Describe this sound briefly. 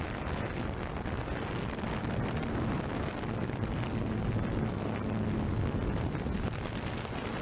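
Steady wind noise on the microphone of a DJI F550 hexacopter drone in flight, with a low, wavering hum from its motors and propellers underneath.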